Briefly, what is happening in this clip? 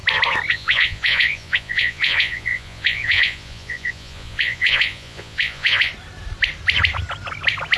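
Common quails calling: short, sharp, high calls repeated in quick clusters, over a low steady hum.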